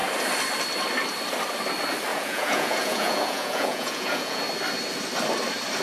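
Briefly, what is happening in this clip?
Narrow-gauge steam locomotive, a D&RGW K-37 class 2-8-2, rolling slowly past with a freight car and hissing steam.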